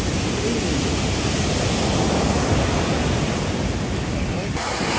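Heavy surf breaking and washing up the beach, with wind rumbling on the microphone.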